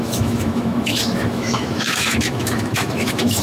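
Handling noises from work at a sink: short scrapes and rustles, with a sharp click about two and a half seconds in, over a steady low hum.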